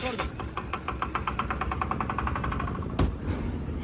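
Diesel engine of a 7.5 kVA Bajaj-M soundproof generator set running just after being started, an even rapid knocking of about a dozen beats a second. A single sharp knock about three seconds in.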